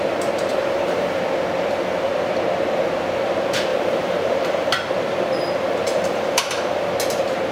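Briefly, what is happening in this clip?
Gas forge burner running steadily while hatchet heads are heat-treated, with a few scattered clinks of steel tongs and hot steel heads.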